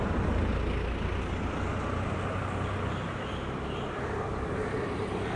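Street traffic: a motor vehicle's steady low rumble of engine and tyres, heaviest in the first second or two, then a steady traffic hum.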